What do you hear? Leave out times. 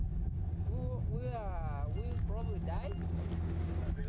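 A steady low rumble from a vehicle engine running at idle close by, with brief phrases of speech over it.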